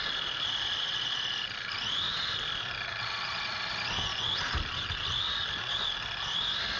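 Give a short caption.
Onboard sound of a Redcat Cyclone XB10 electric RC buggy racing on a carpet track: the motor and gears whine, rising and falling in pitch over and over with the throttle, over steady tyre and chassis rattle.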